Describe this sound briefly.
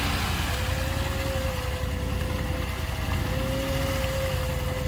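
Off-road 4x4 vehicle's engine running steadily through hard going, with a whine that rises and falls slightly in pitch.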